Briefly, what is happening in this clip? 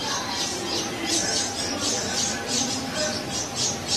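Red-whiskered bulbul nestlings begging.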